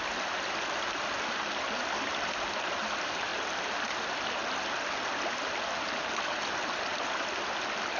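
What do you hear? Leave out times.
Shallow, rocky river flowing steadily over stones, a constant rushing wash of water.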